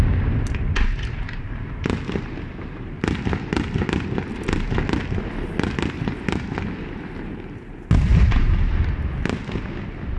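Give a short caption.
Aerial firework shells bursting.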